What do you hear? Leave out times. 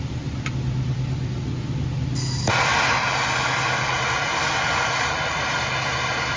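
The 1930 American LaFrance fire engine's T-head engine running steadily with a low hum.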